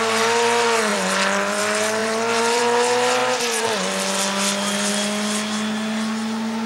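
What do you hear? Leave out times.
Škoda 130 LA rally car's four-cylinder engine at full throttle, climbing in pitch and dropping back at each upshift several times.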